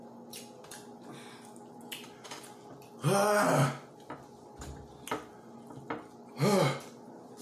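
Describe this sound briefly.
Mouth and hand noises of people eating very hot fried chicken: frequent short smacks and clicks.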